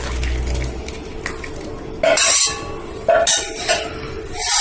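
Steel ladle scraping and clinking against stainless-steel vessels as thick sambar is scooped and poured from the cooking pan into a serving bowl. Three or four sharp metal clinks come in the second half, one ringing briefly.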